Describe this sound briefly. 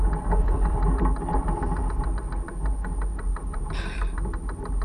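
Mongoose Argus fat-tyre bike rolling along a gravel road: a continuous crunch and rattle from the tyres and frame, with wind rumbling on the microphone.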